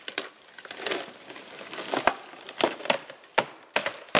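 A hinge-cut tree tipping over, its trunk cracking and splitting at the hinge as it falls. It gives an irregular run of sharp wood cracks and snaps throughout.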